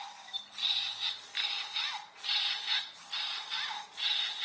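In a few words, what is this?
toy robot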